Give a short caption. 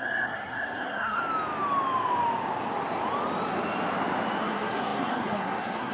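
Fire engine siren wailing.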